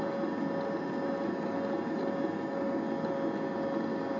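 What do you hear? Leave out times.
Electric stand mixer running steadily, its motor keeping a constant-pitch hum as the beaters churn a stiff butter, corn syrup and powdered sugar mixture in a plastic bowl.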